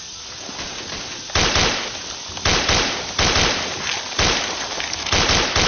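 Rifle gunfire in short bursts of several shots each. The bursts start about a second in and come roughly once a second after that.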